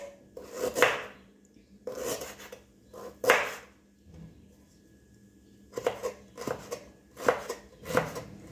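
Kitchen knife slicing unpeeled ginger root on a wooden cutting board, each cut ending in a knock of the blade on the board. A few slow cuts, a short pause about halfway, then a quicker run of cuts.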